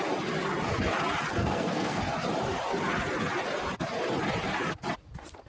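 Handheld propane torch flame hissing steadily as it scorches the surface of a wooden sign, cutting out about four and a half seconds in.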